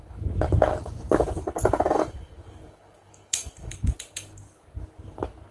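Small plastic toy jars being handled: a couple of seconds of scraping and rustling, then a quick run of light plastic clicks and taps, and one more click near the end.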